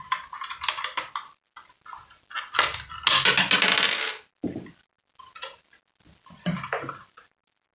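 Plastic Lego pieces being handled and clicked against each other, then a small loose Lego piece drops onto the hard wooden tabletop just before three seconds in and bounces with a sharp, ringing clatter that dies away over about a second.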